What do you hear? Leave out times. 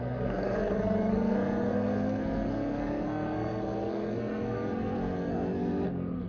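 Drag-race cars' engines running at the starting line, their pitch slowly climbing as the revs build.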